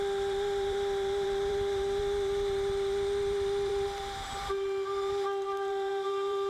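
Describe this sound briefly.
HSD 10 hp router spindle driving a 1/2" double spiral end mill through 6061-T6 aluminium plate. It makes a steady high whine with overtones over the hiss of the oil-mist coolant nozzles.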